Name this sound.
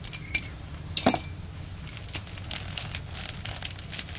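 crackling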